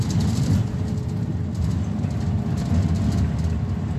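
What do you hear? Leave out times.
Scania N94UB single-deck bus driving, heard from inside the saloon: the five-cylinder diesel engine and drivetrain make a steady low drone, with a whine that rises and falls as the bus speeds up and slows, and occasional rattles.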